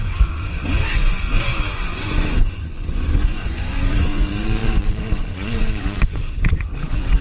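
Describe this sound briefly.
Dirt bike engine revving up and falling back again and again as the rider accelerates and shifts through the gears, heard from a handlebar-mounted camera, with a steady low rumble and knocks and rattles from the bike over rough ground.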